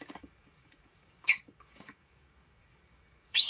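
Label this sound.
parrot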